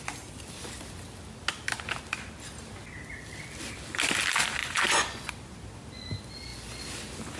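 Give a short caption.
Chef's knife cutting down through a soft sponge cake onto parchment paper: faint scattered clicks and crinkling of the paper.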